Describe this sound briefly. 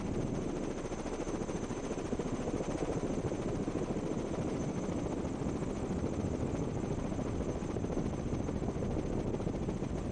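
Steady helicopter rotor and engine noise heard from on board, a constant drone with no change in pitch or level.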